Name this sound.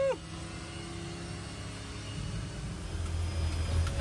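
float plane engine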